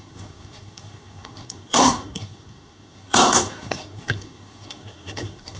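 Plastic squeeze bottle of chunky glitter gel being squeezed out onto clear slime: two loud, short squirting bursts, about one and a half and three seconds in, with small clicks and taps of the bottle being handled in between.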